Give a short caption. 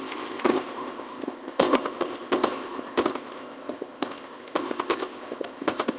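Fireworks display.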